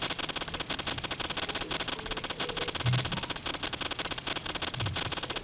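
CNC simulator's axis-jog sound: a fast, even stream of fine clicks, like a crackle, as the virtual milling table traverses along the X axis.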